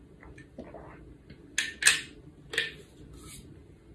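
Sips of hot water drawn through the spout of a stainless insulated drinking bottle: three short, sharp slurping sounds between about two and three seconds in, after a few faint clicks.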